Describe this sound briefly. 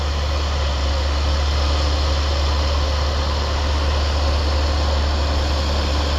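Diesel engine of a John Deere backhoe loader running steadily while it plows snow.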